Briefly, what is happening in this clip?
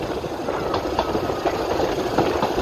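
Narrow-gauge steam railway train running along the track: a steady rumble with irregular clanks and clicks.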